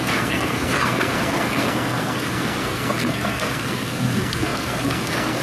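Water lapping and sloshing in an outdoor dolphin pool under a steady low hum, with faint distant voices now and then.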